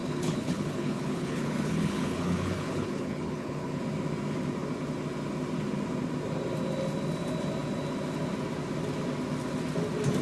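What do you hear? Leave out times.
Interior of a BKM 321 trolleybus under way: the electric traction drive hums with thin, steady whining tones over the rumble of the road and body.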